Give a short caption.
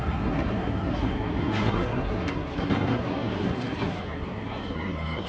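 Busy city street traffic noise.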